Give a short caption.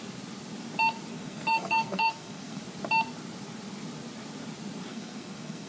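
Short key-press beeps from the keypad of a Brother MFC-7860DW printer, some single and some in quick runs of two to four, as letters are typed by tapping the same number key several times (multi-tap text entry).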